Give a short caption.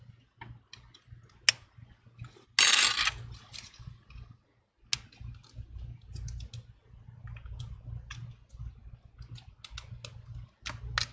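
Small metal repair tools (tweezers and a thin flat pry tool) clicking, tapping and scraping against the parts of an iPhone 11 screen assembly while the earpiece bracket and plastic are pried off. Scattered light clicks.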